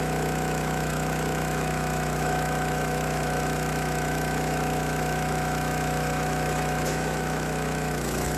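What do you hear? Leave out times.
Small gas engine of a County Line log splitter running steadily at constant speed, with a few sharp cracks of hardwood splitting and knocking on the beam.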